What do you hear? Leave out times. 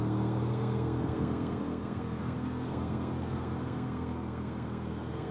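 Motorcycle engine heard from on board at track speed, mixed with wind rush.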